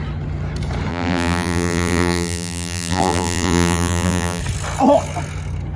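Mountain bike riding a dirt pump track: knobby tyres rolling and scrubbing over packed dirt, with the rear hub's freewheel ticking while the rider coasts. Two brief louder sounds come about three and five seconds in.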